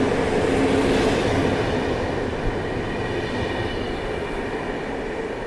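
PKP Intercity passenger coaches rolling past close by as the train departs, a steady rumble of wheels on rail that fades as the last coach draws away.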